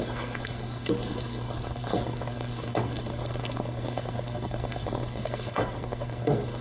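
Thick cream sauce bubbling faintly in a sauté pan while a wooden spoon stirs ravioli through it, with a few soft clicks spread through.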